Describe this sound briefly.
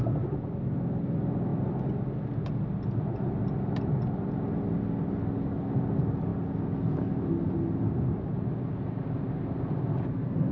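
Dodge Charger's 392 Hemi V8 heard from inside the cabin, droning steadily at highway cruising speed under tyre and road noise.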